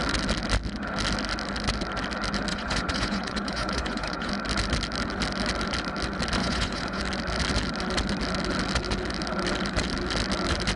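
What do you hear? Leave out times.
Steady wind buffeting a bicycle-mounted camera's microphone, with road noise from riding along asphalt. A faint hum underneath slowly drops in pitch.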